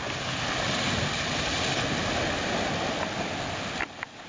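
Pickup truck driving slowly up a gravel driveway: a steady, noisy wash of engine and tyres on gravel. It cuts out briefly about four seconds in.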